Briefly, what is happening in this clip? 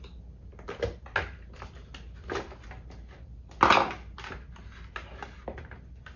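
Scattered clicks, knocks and scrapes of plastic and metal as a carpet cleaner's motor is pried with a screwdriver and pulled out of its plastic housing.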